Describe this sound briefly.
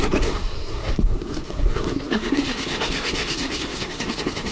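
A soft-bristled shoe brush swept briskly back and forth over the oiled leather of a Red Wing 9874 work boot, buffing it as the final finishing step after oiling. The rubbing is louder in two stretches, with a few light knocks of the brush against the boot in the first.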